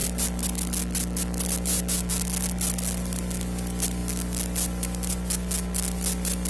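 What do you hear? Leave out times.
Steady mains hum with dense crackle and hiss over it, the noise floor of a silent archival film transfer. No sound from the scene itself is heard. The crackle drops out briefly a few times.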